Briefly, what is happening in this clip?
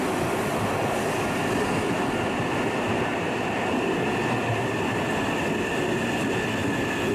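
Hanshin 8000-series electric train accelerating out of an underground station.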